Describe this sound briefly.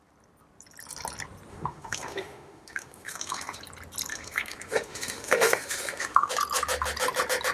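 A shaken cocktail is double-strained from a metal shaker through a fine mesh strainer into a glass: the liquid trickles and drips into the glass.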